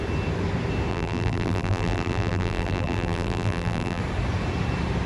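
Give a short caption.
Steady street traffic with low engine rumble.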